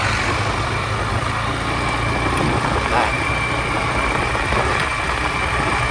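Motorcycle engine running steadily under way, with wind and road noise at the microphone.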